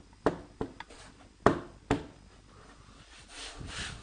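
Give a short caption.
Wall panel being handled and pressed into place on its mounting frame: a run of sharp knocks and clicks.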